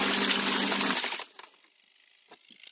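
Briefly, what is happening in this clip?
Top-loading washing machine filling.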